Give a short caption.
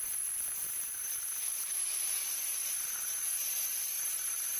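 Steady, loud industrial machinery noise with a constant high-pitched whine over it, without a break.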